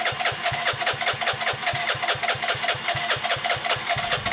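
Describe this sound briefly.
Gilera DNA 125's single-cylinder four-stroke engine being cranked on its electric starter.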